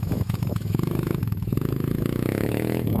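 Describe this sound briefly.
An engine running steadily.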